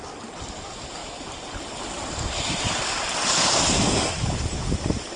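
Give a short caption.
Sea washing in the shallows.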